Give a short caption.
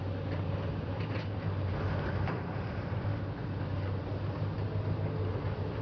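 Tracked hydraulic excavator's diesel engine running steadily under load while its demolition grapple works scrap steel tank plate, with metal clanking and scraping now and then.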